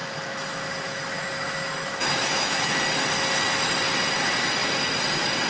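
Jet engines running on an aircraft carrier's flight deck: a steady rushing noise with a high, even whine. It steps up louder about two seconds in.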